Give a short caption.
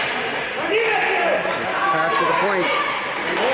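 Ice hockey game sound: scattered shouts from spectators and players, with several sharp thuds and slaps of puck, sticks and bodies against the boards.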